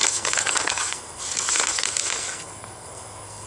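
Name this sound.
paper envelope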